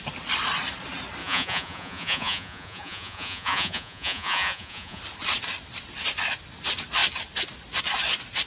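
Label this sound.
sprinkler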